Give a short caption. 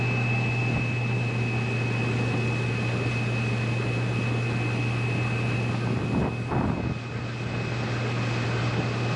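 Outboard motors running at speed on open water, with a steady engine whine mixed with wind and water noise.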